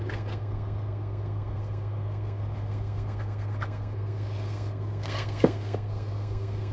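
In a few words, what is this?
faucet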